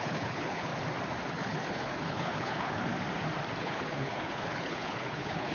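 Shallow, rocky mountain river rushing steadily over stones through small rapids.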